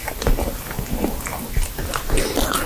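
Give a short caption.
Crisp crust of a laugen (pretzel-dough) croissant crackling as it is pulled apart by hand, with crunchy bites and chewing.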